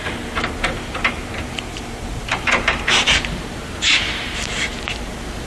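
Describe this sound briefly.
Handling noise from the recording phone: scattered light clicks and short rustles as it is moved around the car's frame and brushed against clothing, over a faint steady hum. No engine is running.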